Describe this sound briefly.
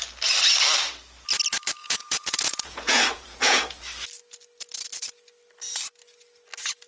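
Cordless drill driving wood screws into stacked plywood sheets: several short bursts, a quiet pause.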